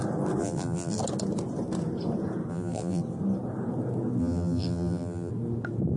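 Food sizzling on a hot flat-top griddle, with scattered crackles. A pigeon coos in the background, and there is a loud knock about five and a half seconds in.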